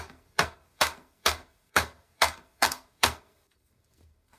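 A wooden toy sword repeatedly striking a Pez dispenser's plastic blister pack lying on carpet. There are eight sharp whacks, about two a second, stopping about three and a half seconds in.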